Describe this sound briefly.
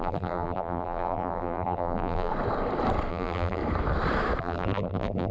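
Seawater rushing and splashing around a GoPro held at water level, with wind buffeting the microphone.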